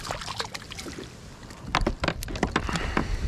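Irregular clicks and knocks from about two seconds in, as a sabiki rig with a hooked mackerel is reeled up and handled over a plastic kayak, over a low steady rumble.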